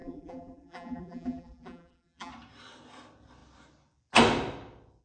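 Helix cutterhead and its bearings scraping and rubbing against the jointer's cast-iron housing as it is worked back into its seat, in two stretches of a couple of seconds each. A single loud clunk comes about four seconds in and rings away for nearly a second, the head dropping into place.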